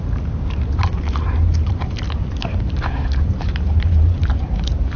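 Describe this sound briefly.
A pit bull–German shepherd mix dog chewing raw meat close to the microphone: irregular wet crunches and sharp clicks of its teeth.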